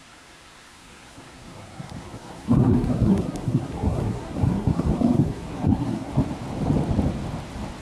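Plastic toy vehicles being handled and moved about on a tabletop: an uneven low rumbling with many knocks. It builds about two and a half seconds in and dies down near the end.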